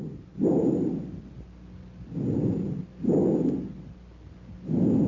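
Normal bronchial breath sounds heard through a stethoscope over the manubrium: about three breaths, each heard as an inspiration and an expiration separated by a brief silent gap.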